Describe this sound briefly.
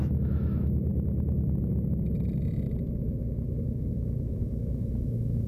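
The twin piston engines and propellers of a Cessna 310Q running at low taxi power, heard inside the cockpit as a loud, steady, low drone.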